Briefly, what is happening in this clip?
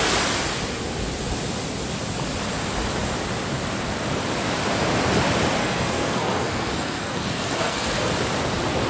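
Sea surf on a sandy beach.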